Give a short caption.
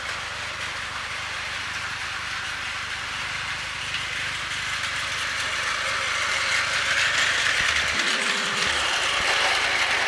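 Battery-powered Plarail 800 Series Shinkansen toy train running on plastic track.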